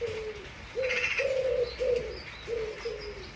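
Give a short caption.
Steady rain with birds over it.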